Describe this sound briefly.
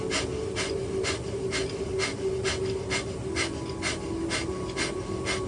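Breath of fire.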